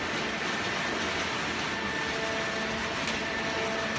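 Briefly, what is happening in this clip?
Fully automatic horizontal hydraulic baler running.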